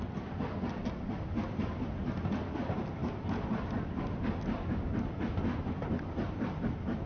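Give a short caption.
Railway carriage running along the line, heard from an open window: a steady rumble of the wheels on the track.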